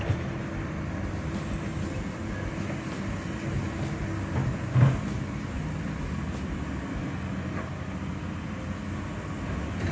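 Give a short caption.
Heavy diesel engines of two Kobelco SK200 crawler excavators running steadily under load as they dig and load soil into dump trucks, with a few short knocks.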